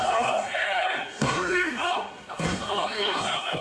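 A referee's hand slapping a wrestling ring mat three times, about a second and a quarter apart, as a pinfall count. Shouting voices run over the slaps.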